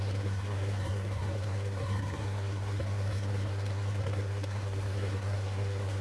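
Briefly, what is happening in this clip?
Rolls-Royce Griffon 58 36.7-litre V12 aero engine running steadily on a test stand with its propeller turning, a deep, even drone.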